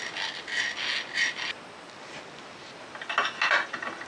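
Hand-pump oil can squirting oil onto the threads of a clutch puller tool: a quick run of short rasping pumps, about three a second, that stops about two seconds in. A few sharp metal clicks and knocks follow near the end as the tool is set into the ATV's drive clutch.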